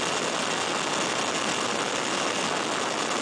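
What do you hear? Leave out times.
Weedhopper ultralight's two-stroke engine and propeller running steadily in cruising flight, with a constant rush of air.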